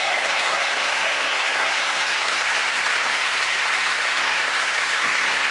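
A studio audience applauding steadily.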